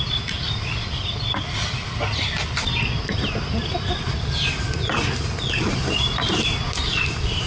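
Wooden spatula knocking and scraping against a clay kadai as leafy greens are stirred, in scattered faint clicks. Birds call and chirp in the background through most of it.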